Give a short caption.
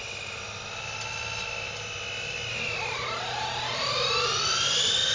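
Lincoln LS stuck on ice, its engine held at high revs with the driven wheels spinning.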